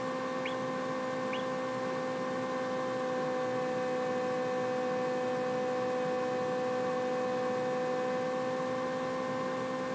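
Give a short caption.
Steady, faint electrical hum of a running egg incubator.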